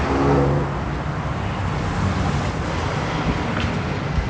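Street traffic noise: a steady rumble of passing vehicles, with a brief pitched hum in the first second.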